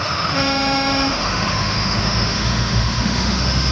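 School buses pulling away on a wet road: diesel engines running with a steady hiss of tyres on the wet pavement, and a short horn toot about half a second in. The engine's low rumble grows near the end as the next bus comes through.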